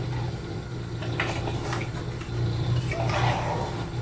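A spoon stirring and sloshing through a pot of rice and potato chunks in watery broth, with a few light clinks and a rougher stretch of stirring near the end. A steady low hum runs underneath.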